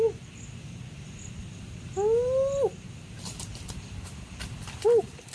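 Three short pitched animal calls: a brief one near the start, a longer rising one in the middle, and another brief one near the end.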